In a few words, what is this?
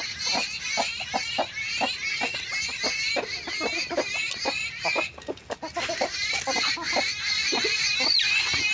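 chicken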